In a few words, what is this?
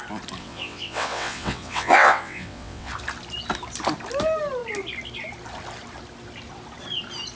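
dog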